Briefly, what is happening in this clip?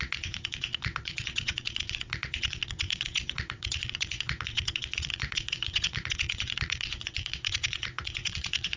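Fast, continuous typing on a NEO80 tenkeyless mechanical keyboard built with a polycarbonate plate, gasket-dumbbell mount and no foam, with lubed and filmed Cherry MX Black linear switches on 63.5 g long springs.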